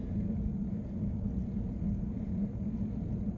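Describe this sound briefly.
Wind buffeting the microphone over a steady low road rumble during a fast downhill descent.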